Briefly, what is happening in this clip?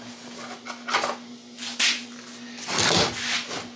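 Wooden beehive frame parts being handled and set into a wooden assembly jig: a few sharp wooden knocks and clatters.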